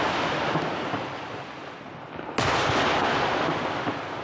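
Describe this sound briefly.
Aerial firework shells bursting in a display.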